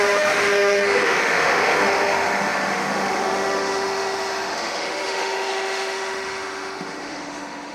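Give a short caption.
Pegasus Cyclone AX2000 microlight's two-stroke Rotax 503 engine and propeller on take-off.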